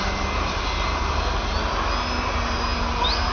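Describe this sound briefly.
Radio-controlled model airplane's motor droning steadily, its pitch drifting slightly up and down.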